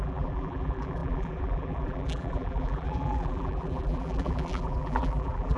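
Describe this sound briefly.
Engines idling in a low, steady rumble as the boat is brought to its trailer.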